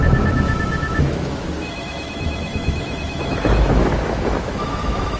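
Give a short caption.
Heavy rain with thunder.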